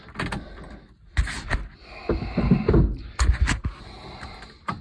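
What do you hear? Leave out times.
1995 Subaru Sambar's 658 cc EN07 four-cylinder engine starting for the first time after its oil change and oil pan gasket job: after scattered clicks.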